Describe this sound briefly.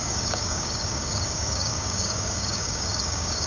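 Insect chorus.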